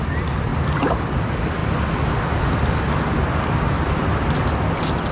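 Steady outdoor noise of wind on the microphone and seawater washing along the shore, with a few faint light clicks in the second half.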